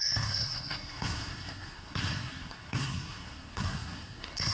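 Basketball dribbled on a hardwood gym floor: six bounces a little under a second apart, each trailing off in the hall, with a few short high sneaker squeaks near the start and near the end.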